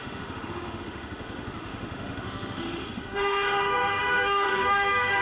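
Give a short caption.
Bajaj Pulsar RS200's single-cylinder engine running at low speed in slow traffic.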